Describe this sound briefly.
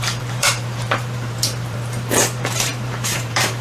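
Cutlery clicking and clinking against dishes in irregular, scattered taps.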